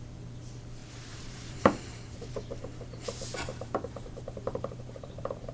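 A single click, then a brief rustle and a quick run of faint scratchy ticks as fingers rub through hair close to the microphone, over a low steady hum.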